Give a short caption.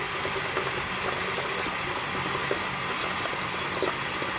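Tap running steadily into a sink already holding water, the falling stream splashing into the standing water.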